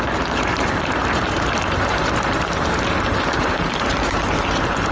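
Thick adobo sauce bubbling and crackling at a steady boil in an uncovered pot as it reduces. A spoon clinks once against the pot about four seconds in.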